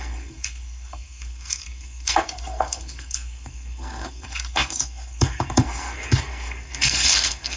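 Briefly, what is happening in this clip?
Light clicks, taps and paper rustles from handling stickers and planner pages with metal tweezers on a desk. They come scattered.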